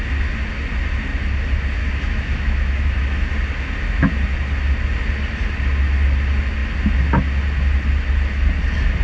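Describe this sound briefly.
Cruise ship underway at sea: a steady low rumble from the ship with a constant rushing hiss of wake water and wind.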